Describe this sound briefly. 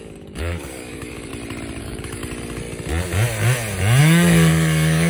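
Gas chainsaw cutting wood, revving to full throttle in short bursts and dropping back to idle between them, many times over.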